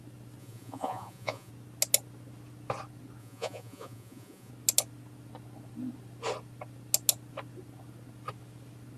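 Scattered light clicks and taps at irregular intervals, a dozen or so, over a faint steady low hum.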